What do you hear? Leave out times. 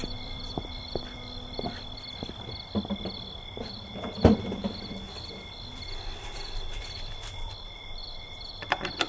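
Crickets chirping steadily in a high, pulsing chorus.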